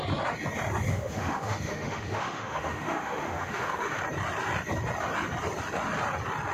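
Steady engine and road noise heard from inside a moving vehicle driving along a highway.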